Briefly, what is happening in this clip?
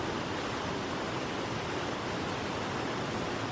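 Steady rush of a whitewater cascade pouring over and between boulders, loud and even throughout.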